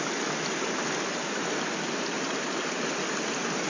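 Shallow river water rushing steadily over and around rocks, a constant even hiss.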